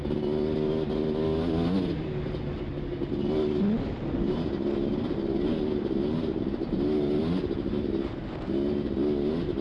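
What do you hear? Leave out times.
Suzuki LT500R Quadzilla's two-stroke single-cylinder engine running under load while riding, its pitch rising and falling with the throttle and easing off several times.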